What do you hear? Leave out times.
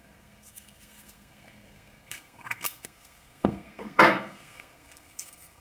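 Scissors snipping through wool yarn wound on a cardboard pompom maker.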